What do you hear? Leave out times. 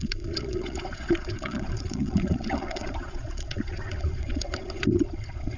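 Underwater sound heard through a GoPro action camera in its waterproof housing.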